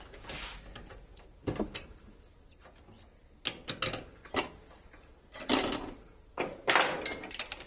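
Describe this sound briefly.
Scattered metal clicks and knocks as the cue shaft is handled and set in the steel jaws of a lathe chuck.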